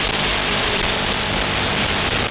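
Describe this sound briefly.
Loud, steady rushing noise carried on the audio of an FPV drone's analog video link, the drone's motor and wind sound mixed with radio hiss, cutting out briefly several times as the signal drops.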